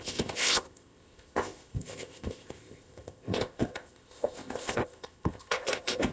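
Handling a trading-card box: cardboard rubbing and sliding, then light knocks and scrapes of a thin metal tin on the table, with a quick run of clicks and taps about four and a half to six seconds in.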